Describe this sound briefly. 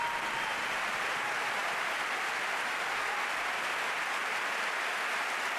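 An opera house audience applauding steadily after an aria, with a few faint shouts in the clapping.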